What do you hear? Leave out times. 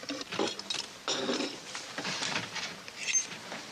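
China coffee cups, saucers and spoons clinking and knocking on a café table.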